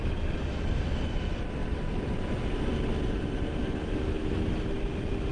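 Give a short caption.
Motorcycle riding at steady road speed: dense wind rush on the microphone over the engine's even drone, with no clear revving or gear changes.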